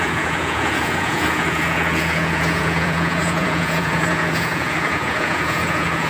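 A motor running steadily, with a constant low hum under a rushing noise.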